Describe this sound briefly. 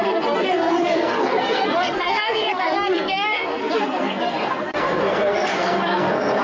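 A crowd of many people talking at once, a dense, unbroken chatter of overlapping voices with no single voice standing out.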